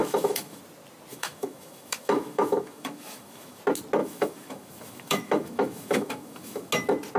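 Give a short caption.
Irregular clanks and knocks, often in quick clusters of two or three, from a child banging a stick on hard objects as a makeshift percussion instrument.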